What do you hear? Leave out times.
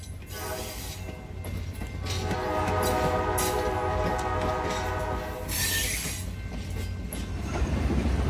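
Diesel locomotive air horn sounding two long blasts.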